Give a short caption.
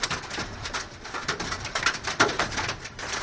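Hailstones drumming on a car's windscreen and roof, a dense, irregular clatter of sharp hits, heard from inside the car.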